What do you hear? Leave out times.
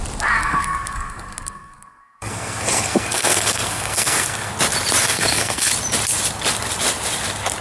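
Dry dead wood cracking sharply several times as a long branch is bent and pulled, with steps and rustling in dry leaf litter. A small bird chirps briefly a few times in the background.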